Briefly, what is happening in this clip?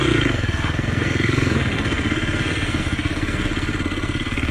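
Honda TRX450 quad's single-cylinder four-stroke engine running as it rides along a gravel trail.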